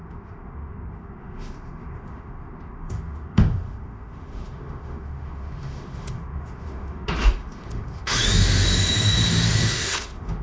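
Cordless drill running at a steady, even whine for about two seconds near the end, drilling into the aluminium wing-spar parts. Before it come a few light knocks of the parts being handled, one sharper knock a little over three seconds in and another about seven seconds in.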